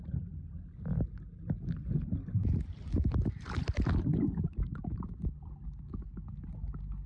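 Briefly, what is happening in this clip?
Swimming-pool water splashing and sloshing around a camera that dips below the surface, with muffled underwater gurgling and rumble between irregular splashes.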